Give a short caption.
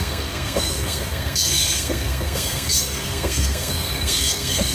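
Crude-oil tank cars of a freight train rolling past close by: a steady low rumble of steel wheels on rail.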